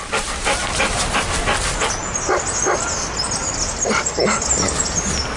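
A dog panting in quick rhythmic breaths, with four short yips in the middle.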